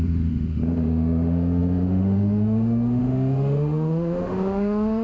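2013 Kawasaki ZX-6R 636's inline-four engine, through a full M4 aftermarket exhaust, accelerating hard. About a second in, its note starts to rise steadily in pitch in one long pull through a single gear.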